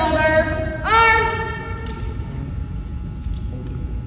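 A cadet calling the drill command "Left shoulder, arms" in two long, drawn-out syllables that ring through the gym, the second call rising at its start. A couple of faint clicks follow near the end as the drill rifle is brought to the shoulder.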